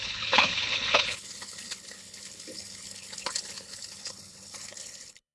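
Oil sizzling in a pan over a wood fire: a steady hiss with scattered small pops.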